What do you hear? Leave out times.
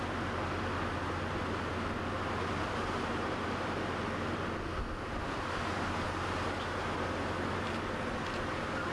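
Steady low drone of an industrial fishing vessel's engine heard on deck, with a wash of wind and sea noise over it.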